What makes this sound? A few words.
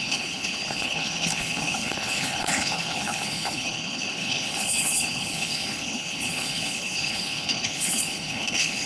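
wood knock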